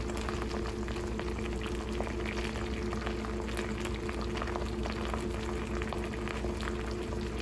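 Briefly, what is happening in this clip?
Eggs and hot-sauce marinade frying in a nonstick pan: a steady sizzle and bubbling with scattered pops and crackles.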